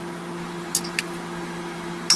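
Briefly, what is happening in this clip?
Hand work with a caliper piston tool on a rear brake caliper.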